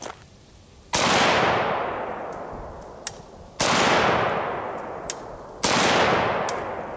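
Three shots from an AK-47 rifle firing 7.62×39 rounds, the first about half a second in, then two and a half and two seconds apart. Each shot is followed by a long echo that fades over about two seconds.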